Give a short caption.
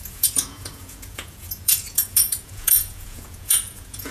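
Small metal objects clinking in cupped hands.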